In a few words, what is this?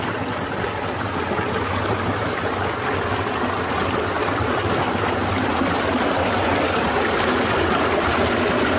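stream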